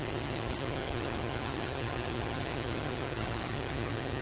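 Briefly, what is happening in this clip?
Diesel engine of a small four-wheel-drive forestry truck running steadily as the truck crawls slowly along a rutted dirt track: a heavy, low drone with a steady hum that does not change much.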